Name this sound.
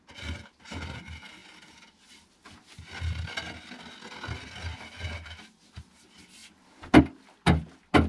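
digging tool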